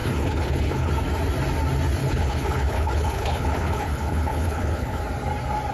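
BNSF diesel locomotive passing at close range, its engine a heavy low rumble with a faint steady whine above it, and freight cars rolling on the rails; the sound eases off slightly near the end.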